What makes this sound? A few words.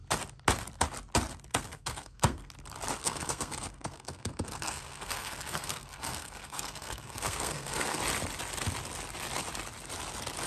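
plastic bag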